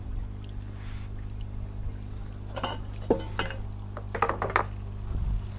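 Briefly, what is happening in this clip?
Water pouring steadily in an aquaponics system over a low, steady hum.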